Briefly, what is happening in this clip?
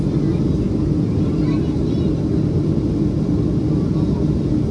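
Steady low drone inside an airliner cabin in flight: engine and airflow noise, even and unchanging, with faint voices of other passengers.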